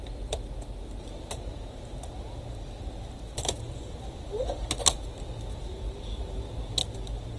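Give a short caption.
Irregular sharp plastic clicks and taps from a Dell Inspiron 15R laptop keyboard being pressed down and clipped into place in its palmrest.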